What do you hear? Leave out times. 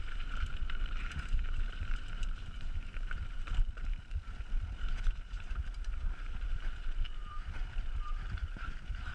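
Mountain bike descending a dirt trail: wind buffeting the camera microphone as a low rumble, with the bike rattling and clacking over bumps.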